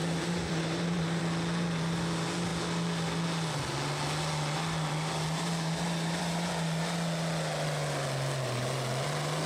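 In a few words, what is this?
tractor engine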